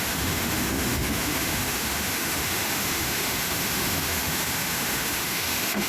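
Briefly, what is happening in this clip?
Steady heavy rain outside, an even hiss.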